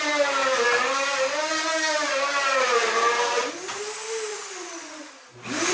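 Handheld router with a bearing-guided trim bit cutting along the edge of a chine laminate, trimming it flush with the chine top rail. The motor whine dips and rises in pitch as the bit bites into the wood. Near the end it nearly stops and then climbs quickly back up to speed.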